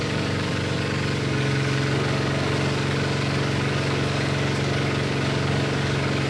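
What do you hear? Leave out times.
Motor-driven meat grinding machine running with a steady hum, its pitch shifting a few times.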